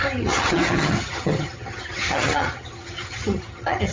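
Plastic air-pillow packing rustling and crinkling in irregular bursts as it is pulled out of a cardboard box.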